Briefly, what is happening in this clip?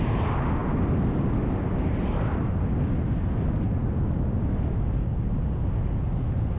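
City bus driving, with steady engine and tyre noise.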